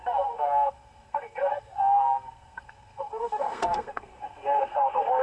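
Another amateur radio operator's voice answering over a Yaesu FTM-400XDR mobile radio's speaker. It has the thin, narrow-band sound of an FM radio transmission, with a faint low hum underneath and a sharp click about three and a half seconds in.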